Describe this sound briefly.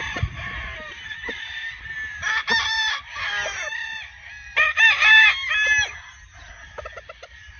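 Several roosters crowing again and again, their calls overlapping now and then.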